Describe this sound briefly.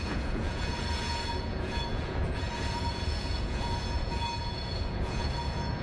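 Diesel-hauled grain train passing: a Victorian S class locomotive's EMD V16 diesel runs with a steady low hum as the hopper wagons roll by, while a level crossing bell rings.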